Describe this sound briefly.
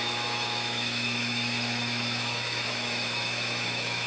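A steady mechanical hum with a hiss over it, from an electric motor running at constant speed.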